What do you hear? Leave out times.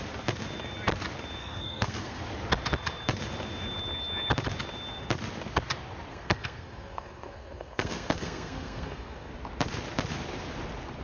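Aerial firework shells bursting in the sky.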